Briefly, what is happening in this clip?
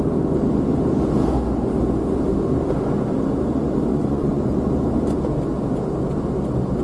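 A car driving steadily, with continuous engine and road noise and a low rumble.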